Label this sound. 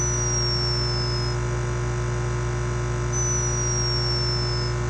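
hummingbird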